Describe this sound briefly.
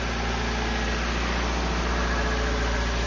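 A steady engine rumble, as of a motor idling, growing slowly louder.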